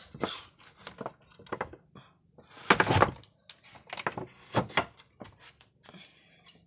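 A series of irregular thuds and knocks, about a dozen, with the loudest cluster a little past halfway.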